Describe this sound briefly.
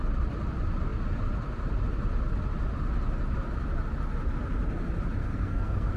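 Steady street traffic noise with idling vehicles: a continuous low rumble and a steady high-pitched hum.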